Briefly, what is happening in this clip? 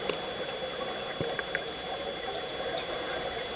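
Underwater recording during a scuba cave dive.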